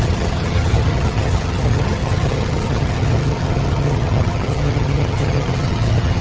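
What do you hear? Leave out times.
Large vertical band sawmill running, its band saw blade cutting a big log into a slab, with a steady, loud low hum from the machinery throughout.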